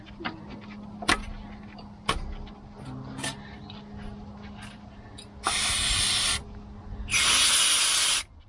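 Aerosol spray can hissing onto a car's front brake caliper in two bursts of about a second each, the second louder, starting about five and a half seconds in. Before them come light clicks and knocks of metal brake parts being handled.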